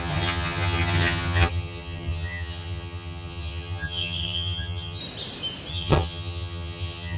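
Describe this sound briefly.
Two stretches of a loud, steady motor running.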